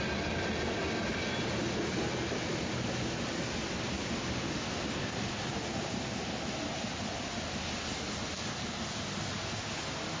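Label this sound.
freight train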